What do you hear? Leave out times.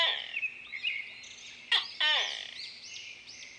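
A run of different animal calls one after another, with no single animal throughout.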